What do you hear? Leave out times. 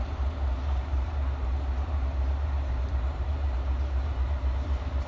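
Diesel locomotive idling at a distance: a steady low rumble under a constant outdoor background hiss.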